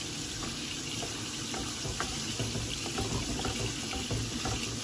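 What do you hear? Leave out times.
Moong dal with fish head cooking in an aluminium pan with a steady hiss as a wooden spatula stirs it, with scattered light knocks of the spatula against the pan.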